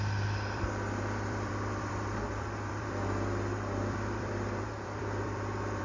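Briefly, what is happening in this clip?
Case 125B crawler excavator's diesel engine running steadily with a strong, even low drone as the machine works.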